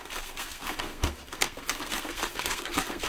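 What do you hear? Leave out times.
Folded paper name slips rustling and clicking as they are shaken and mixed inside a plastic stormtrooper helmet.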